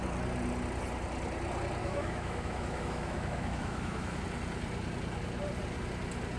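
Diesel engines running steadily: a dump truck idling close by, with a mini excavator working behind it.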